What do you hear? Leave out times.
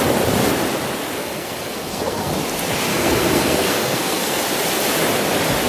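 Ocean surf washing on a beach, with wind buffeting the microphone, swelling and easing.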